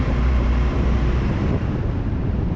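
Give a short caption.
Kolb Firefly ultralight's engine and propeller droning at steady power in flight, with a rush of wind noise.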